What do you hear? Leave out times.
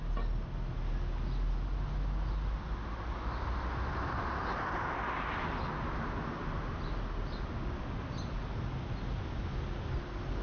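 Road noise from a car being driven: a steady low rumble of engine and tyres.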